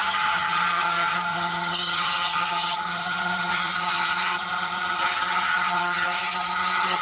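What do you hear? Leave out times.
Dremel rotary tool running steadily, spinning an olive-pit bead on a needle mandrel, while 120-grit sandpaper is pressed against the bead.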